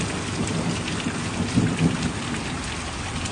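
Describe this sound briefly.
Thunderstorm: steady heavy rain and wind.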